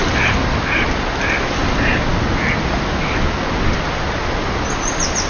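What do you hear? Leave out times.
Waterfowl calling.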